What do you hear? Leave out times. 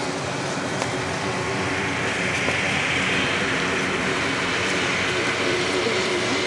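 A distant vehicle passing.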